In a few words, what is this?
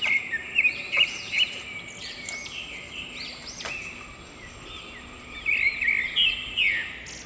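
bird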